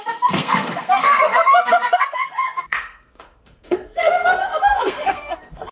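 People laughing hard in two stretches, with a short lull about halfway through that holds a few sharp taps.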